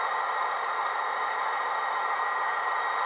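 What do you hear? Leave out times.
Factory DCC sound decoder in a Bachmann Class 57 model diesel locomotive playing a steady diesel engine idle through a pair of small 35x10x5 mm tablet speakers.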